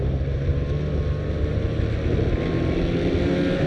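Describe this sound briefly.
Snowmobile engine running while riding along a trail, its pitch rising and falling with the throttle.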